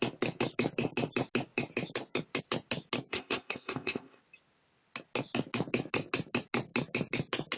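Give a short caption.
Hand hammer tapping a small steel chisel into a block of Thymiana stone, carving a relief.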